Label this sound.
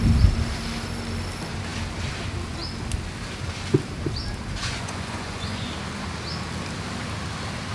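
rooster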